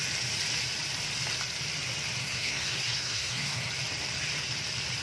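Chopped marinated pork cheeks sizzling steadily in a hot frying pan as they are stir-fried.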